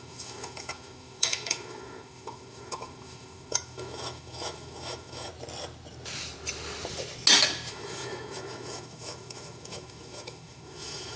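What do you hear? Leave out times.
Sharp metallic clinks of hand tools and bolts as a steel cover plate is unbolted from a diesel engine block.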